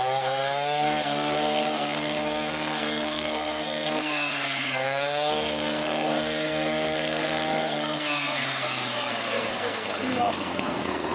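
Maruyama MX21H two-stroke brush cutter engine revving up to full throttle, dipping briefly about four seconds in and climbing again, then winding down about eight seconds in.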